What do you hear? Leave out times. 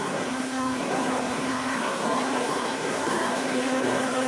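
D51 steam locomotive hissing steam.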